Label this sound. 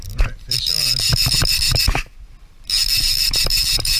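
fishing reel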